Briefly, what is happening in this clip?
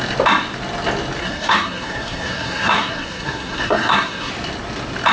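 Mechanical cycle ergometer being pedalled: a steady whir from the braked flywheel.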